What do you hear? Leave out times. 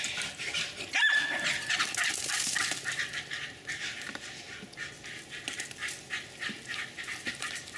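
Jack Russell terrier giving a few single sharp barks.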